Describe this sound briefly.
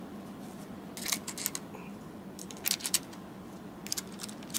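Small metallic clicks and taps of Fender staggered tuning machines being fitted into a wooden guitar headstock.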